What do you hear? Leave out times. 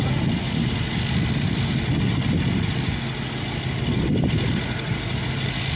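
Mobile crane's diesel engine running steadily while it holds the suspended dome roof, with a few low bursts of buffeting over it.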